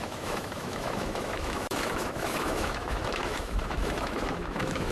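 Wind rumbling on the microphone with a rushing hiss and scattered knocks and rustles aboard a sailing boat under way; the noise jumps louder about two seconds in.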